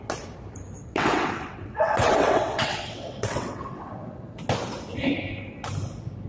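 Badminton rackets smacking a shuttlecock back and forth in a rally: a series of sharp, echoing hits about once a second.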